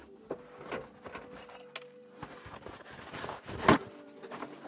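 Toothbrush scrubbing a freshly soldered circuit board with isopropyl alcohol to clean off flux, heard as irregular light scrapes and clicks, with a louder knock about four seconds in.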